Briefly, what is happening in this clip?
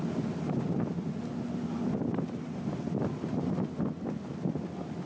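Passenger ferry's engines running with a steady drone, with wind gusting irregularly across the phone's microphone and the rush of water.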